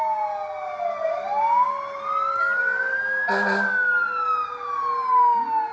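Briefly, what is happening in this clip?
Several fire trucks' sirens sounding together.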